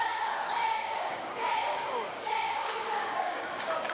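Spectators talking across a large gymnasium, with a basketball bouncing on the hardwood court.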